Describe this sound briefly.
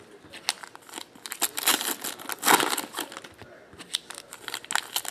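Foil trading-card pack wrappers crinkling and tearing as packs are ripped open and handled, in irregular rustles again and again.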